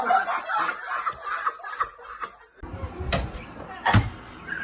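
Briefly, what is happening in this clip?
People laughing.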